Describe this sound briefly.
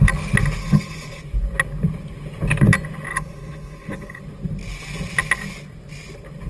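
Twin outboard motors running steadily at low speed with a low hum.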